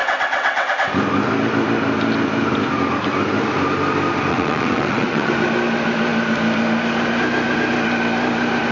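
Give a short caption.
2006 Suzuki Hayabusa's inline-four engine with a Yoshimura exhaust starting up.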